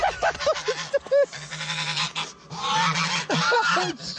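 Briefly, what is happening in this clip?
A small flock of domestic geese honking loudly and repeatedly together, many short calls overlapping: the flock's triumph chorus around the goose that has just driven off a stranger.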